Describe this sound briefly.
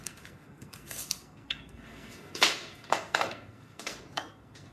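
Scattered clicks, knocks and brief rustling as cables, papers and small plastic equipment are handled and set down on a desk.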